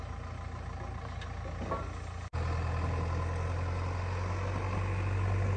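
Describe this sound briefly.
JCB 3DX backhoe loader's diesel engine running with a steady low hum.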